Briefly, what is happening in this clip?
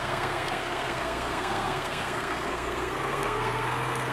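Volkswagen Amarok 4x4 pickup's engine running steadily at low revs as it crawls past over a rocky dirt track, a low hum with a faint whine above it that wavers gently in pitch.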